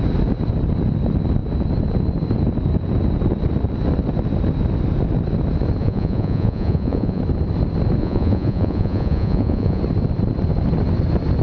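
Bass boat running at wide-open throttle behind a Mercury 250 Pro XS four-stroke V8 outboard turning about 5880 rpm at over 70 mph, heavy wind buffeting the microphone over the engine and hull noise. A steady high whine runs through it, creeping slightly up in pitch.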